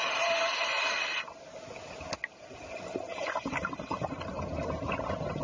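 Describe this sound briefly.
Scuba diver breathing underwater through a regulator, with exhaled air bubbling and gurgling.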